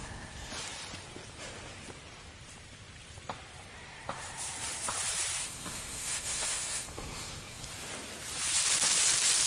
Rustling Grass 1
grass by the river
grass, river